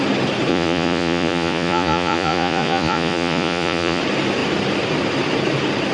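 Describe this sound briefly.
Samsung Galaxy Note 3 dialer keypad tones.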